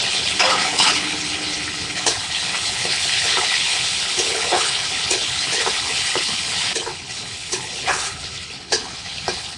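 Chopped onions, tomato and coriander sizzling in hot oil in a metal karai, stirred with a metal spatula that scrapes and clinks against the pan. The sizzle eases off about six and a half seconds in.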